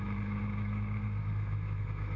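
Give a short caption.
Motor vehicle engine running at a steady drone with road noise.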